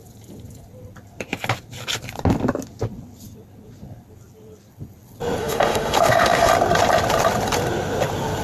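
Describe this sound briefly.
A few light clicks of wooden chopsticks against a plate.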